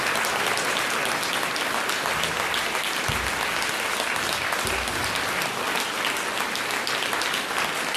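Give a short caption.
Theatre audience applauding steadily, many hands clapping at once.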